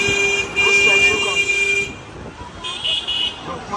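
A vehicle horn held in one long, steady blast in street traffic, broken briefly under a second in and cutting off about two seconds in.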